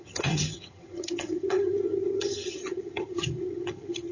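Thick besan batter being beaten in a steel bowl: irregular wet slaps and clicks, the loudest about half a second in. A steady low hum sits behind them from about a second in.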